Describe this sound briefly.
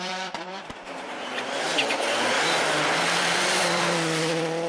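A rally car's engine running hard and accelerating through the gears, its pitch climbing and dropping back with each upshift, with a few sharp pops.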